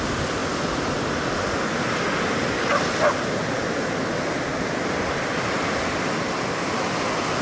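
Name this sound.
ocean waves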